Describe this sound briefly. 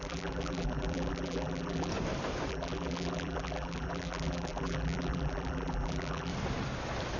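Steady rain falling on a wet paved street, an even hiss and patter.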